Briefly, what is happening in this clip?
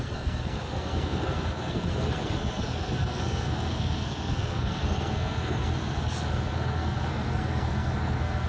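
Steady low drone of marine diesel engines from tugboats working alongside a large tanker.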